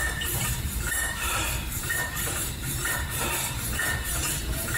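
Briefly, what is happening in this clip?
Cable pulley machine clinking during repeated arm curls.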